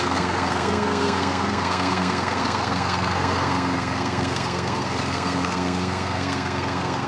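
Gardencare petrol rotary lawn mower's small engine running steadily as it is pushed across the grass, cutting.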